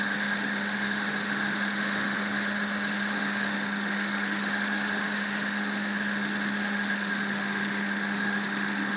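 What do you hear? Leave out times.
Volkan aerial fire truck's engine running steadily while its aerial ladder is being worked, with a steady whine above the engine note.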